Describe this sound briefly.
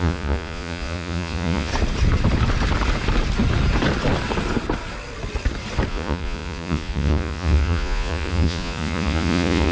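Mountain bike descending a rough, steep dirt trail: tyres rumbling over roots and rocks while the chain and frame rattle, with many sharp knocks over a steady low rumble.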